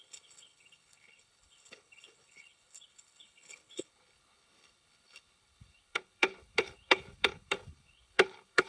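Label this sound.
hammering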